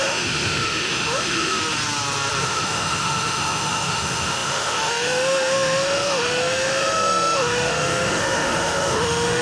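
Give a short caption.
Shifter kart's two-stroke engine at speed.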